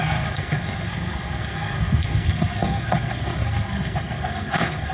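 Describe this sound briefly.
Hands working the Mitsubishi Mirage G4's ribbed rubber air intake hose loose from the throttle body.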